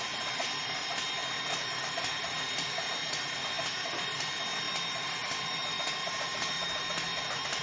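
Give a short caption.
Small DC gear motor of a toy borewell drilling rig running steadily, turning its drill rod, with a constant high whine.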